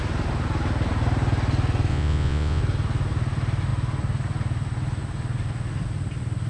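A small engine running steadily with a low, rapid pulse, a little louder about one and a half seconds in and then easing off, with a short rustle near the end.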